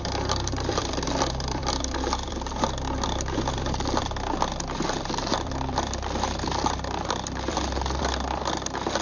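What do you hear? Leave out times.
Hand-cranked wooden automaton mechanism running: a continuous clatter of many small clicks from its wooden wheels and linkages, with a steady low rumble underneath.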